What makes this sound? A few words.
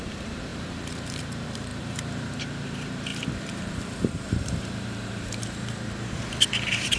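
motor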